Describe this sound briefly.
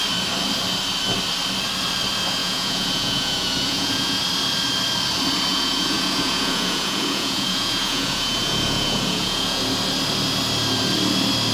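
Corded electric drill running steadily with a sharpened plate-blade cement-mixer paddle, churning and crushing Isabella grapes into wet mash in a plastic bucket. A steady high motor whine over an uneven wet churning.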